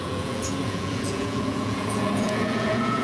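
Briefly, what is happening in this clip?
DB class 422 electric multiple unit accelerating away from the platform: its traction motor whine climbs steadily in pitch over the rolling noise of the wheels, growing louder.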